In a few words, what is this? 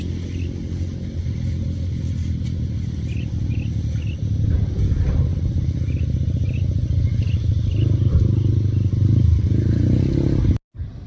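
engine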